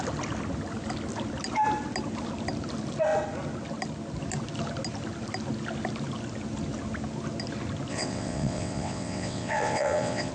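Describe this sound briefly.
Electric trolling motor pushing a kayak: a low steady hum with water noise, scattered light clicks and knocks, and a few short falling squeaks.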